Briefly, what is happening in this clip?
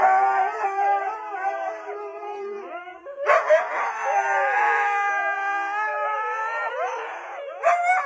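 Several huskies howling together: long, wavering howls in different pitches overlapping one another, gliding up and down.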